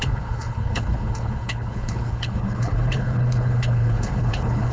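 Citroën 2CV's air-cooled flat-twin engine running at low speed, heard from inside the cabin, getting louder about three seconds in as it pulls away. A steady ticking, about three ticks a second, goes on over it.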